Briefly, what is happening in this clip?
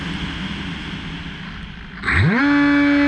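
Hobbyking Bixler powered glider in flight, wind rushing over the nose-mounted camera.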